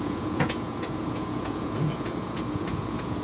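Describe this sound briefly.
Steady room hum with scattered light clicks and taps.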